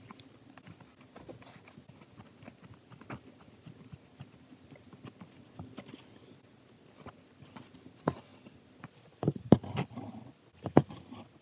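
Embroidery thread being drawn through fabric stretched in a hoop, with fingers handling the cloth: scattered small clicks and rustles, and a few sharper taps in the last few seconds.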